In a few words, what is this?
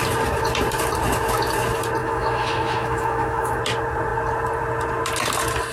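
eating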